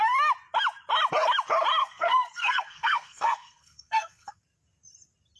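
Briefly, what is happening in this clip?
Several dogs barking and yipping in rapid, high-pitched, excited bursts as they dig into a burrow after a snake.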